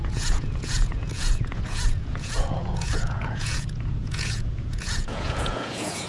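Fly reel's click drag ratcheting as line is pulled off in quick pulls, about two a second, stopping about four and a half seconds in. A low wind rumble on the microphone cuts out about a second later.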